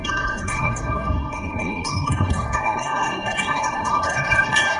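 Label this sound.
wind chime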